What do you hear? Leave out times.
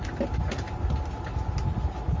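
Scattered light clicks and taps of hand tools and wiring being handled, coming at irregular moments over a steady low rumble.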